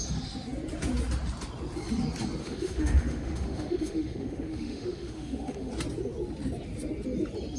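Domestic pigeons cooing continuously, with a few faint clicks.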